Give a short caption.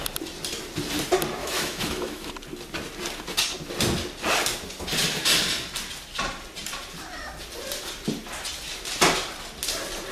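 Dogs moving about on a tile floor.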